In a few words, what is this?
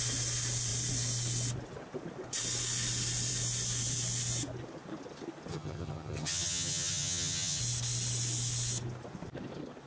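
TIG welder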